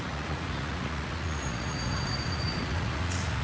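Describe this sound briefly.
Steady low rumble of road traffic, with a couple of faint clicks.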